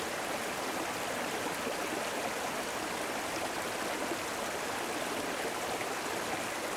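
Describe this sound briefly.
Steady rush of flowing water from a gently falling waterfall and its clear mountain stream, even and unbroken throughout.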